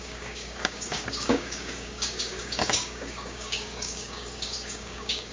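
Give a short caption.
Water trickling and splashing into a sink, with scattered small clicks and drips over a faint steady hum.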